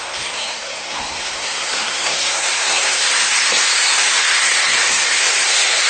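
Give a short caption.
Diced pork tenderloin sizzling in a frying pan, with a few sharp clicks from handling a garlic salt shaker.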